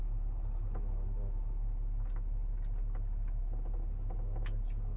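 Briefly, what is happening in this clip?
Kenworth W900L heavy-haul truck's diesel engine running at low speed, heard from inside the cab as the rig is slowly manoeuvred.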